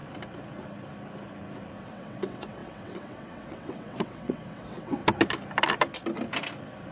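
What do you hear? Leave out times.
Scattered clicks and knocks of a screwdriver and plastic engine-bay parts being handled.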